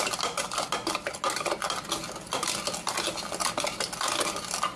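Wooden spoon stirring a thin oil-and-vinegar sauce in a plastic measuring cup, knocking and scraping against the cup's sides in rapid, irregular clicks.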